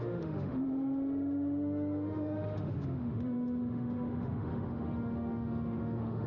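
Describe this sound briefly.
Porsche 718 Cayman GTS's 4.0-litre flat-six through a SOUL valved exhaust, heard from inside the cabin.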